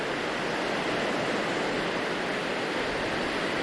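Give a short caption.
Small waves washing onto a sandy beach: a steady, even surf noise with no distinct crashes.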